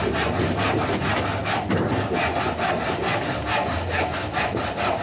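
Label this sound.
handsaw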